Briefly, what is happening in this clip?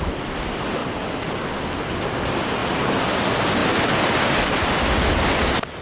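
A kayak bumps down a grassy bank with a few sharp knocks.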